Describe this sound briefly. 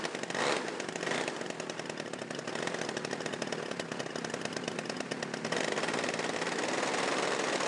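The small piston engines of a twin-engined radio-controlled model airplane running on the ground.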